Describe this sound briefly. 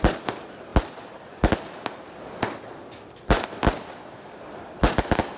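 Aerial fireworks bursting overhead.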